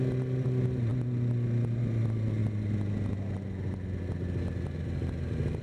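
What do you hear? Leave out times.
Kawasaki Ninja ZX-6R's inline-four engine running under way.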